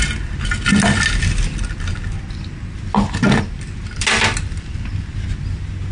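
A plastic flowerpot knocked and handled by gloved hands to free a root ball: a few sharp knocks, the loudest about a second in, with light rustling of loose potting soil.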